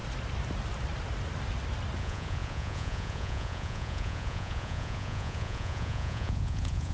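Steady hiss of rain falling in woodland, over a low rumble of wind on the microphone; the hiss thins out about a second before the end.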